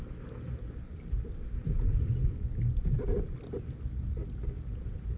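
Wind buffeting the microphone: a loud, irregular low rumble that rises and falls, with no steady motor tone.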